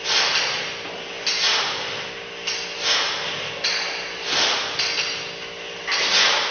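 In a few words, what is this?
breathing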